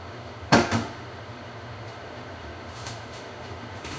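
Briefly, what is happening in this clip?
Household knocks and clatters.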